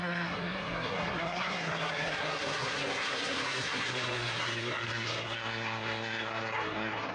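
Propeller aircraft engine running steadily, its pitch dropping slightly about halfway through.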